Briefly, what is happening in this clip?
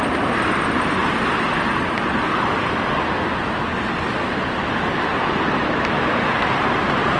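Road traffic with many people talking indistinctly in the background.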